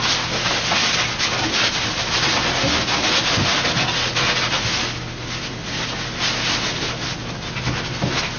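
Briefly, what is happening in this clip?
Rubbing and rustling of shop towels wiping a 1972 Triumph GT6's bare-metal body shell down with solvent before primer, with scattered small knocks and handling noises.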